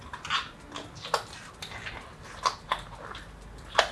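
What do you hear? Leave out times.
Deflated rubber balloon being stretched and worked in the hands to force a ping pong ball inside it.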